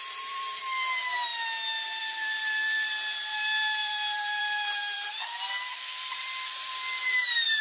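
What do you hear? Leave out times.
Electric trim router running at high speed, trimming the edge of HPL laminate glued onto a wooden panel.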